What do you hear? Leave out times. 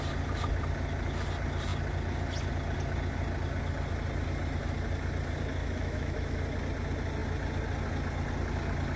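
Scania R450 truck's 13-litre inline-six diesel engine idling steadily, a deep even hum.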